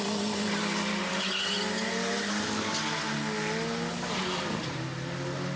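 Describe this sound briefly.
Drag-racing car engines.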